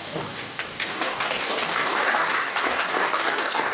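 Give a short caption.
Audience applauding.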